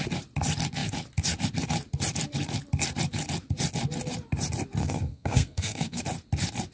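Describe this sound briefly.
Flat grinding stone and hand stone (Nepali silauto and lohoro) crushing cumin seeds, the hand stone scraping and rubbing against the slab.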